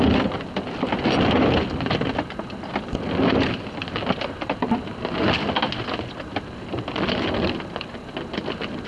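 Water sloshing and splashing against a sailboat's hull in irregular surges, mixed with small clicks and taps.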